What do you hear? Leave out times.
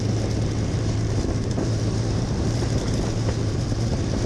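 Motorcycle engine running steadily at cruising speed on the highway, a constant low drone under a rush of wind and road noise.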